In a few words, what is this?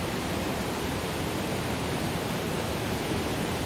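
waterfall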